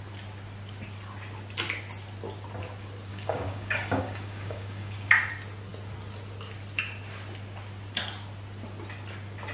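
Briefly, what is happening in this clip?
Mouth and hand sounds of two people eating banku and okra stew with their fingers.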